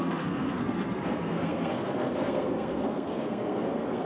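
Loud, steady rush of jet noise from the Red Arrows' BAE Hawk T1 jets flying a display pass.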